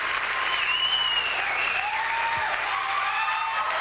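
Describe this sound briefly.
Audience applauding steadily, with voices calling out over the clapping in rising and falling tones.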